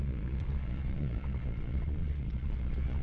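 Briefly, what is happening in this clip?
Steady wind rush over the microphone of a motorcycle being ridden along at a constant speed, with the bike's engine running underneath.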